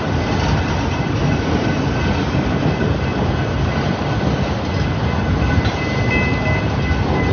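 Long BNSF freight train of autorack cars rolling slowly past: a steady low rumble of wheels on the rails, with faint thin high tones near the end.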